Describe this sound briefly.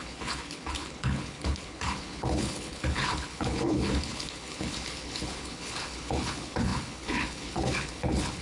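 Eggs scrambling in a frying pan, with a faint sizzle under the repeated scrapes and taps of a plastic slotted spatula pushing them across the pan.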